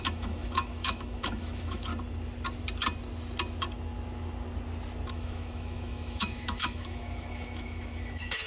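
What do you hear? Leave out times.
Ratcheting box-end wrench clicking in irregular runs as it tightens a cone-lock (Stover) nut on a bolt held in a bench vise.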